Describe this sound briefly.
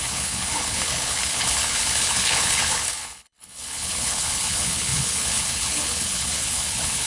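Chopped-onion pizza sauce sizzling in a frying pan as it is stirred and cooked down.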